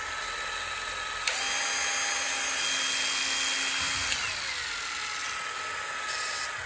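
Bosch GDR 120-LI 12 V cordless impact driver running free with no load, its motor whine shifting with the variable-speed trigger. It jumps up to a higher speed with a click about a second in, glides down to a slower speed a few seconds later, then stops just before the end.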